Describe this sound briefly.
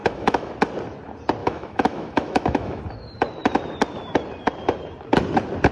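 Fireworks display: a rapid, irregular string of sharp pops and cracks from bursting shells.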